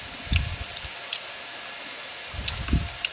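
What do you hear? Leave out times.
Computer keyboard keys clicking faintly in scattered keystrokes as an IP address is typed.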